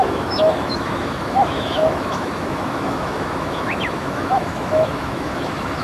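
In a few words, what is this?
cuckoo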